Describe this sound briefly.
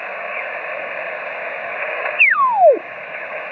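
Yaesu FT-817ND transceiver receiving in upper sideband while being tuned up the 10-meter band: steady band hiss.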